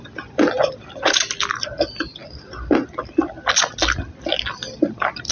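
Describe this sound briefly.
Close-up chewing of spicy instant noodles eaten with chopsticks: irregular wet smacks and clicks of the mouth.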